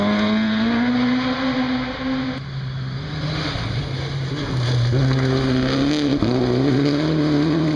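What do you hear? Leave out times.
Rally cars on a gravel forest stage, one after another, the first a Subaru Impreza WRC: engines revving up and down through gear changes as each car passes.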